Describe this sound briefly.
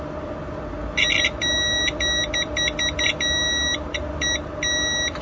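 Multimeter continuity beeper sounding in a broken run of short and longer beeps as the test probes make and lose contact on a model train's circuit board, each beep a sign of an unbroken connection.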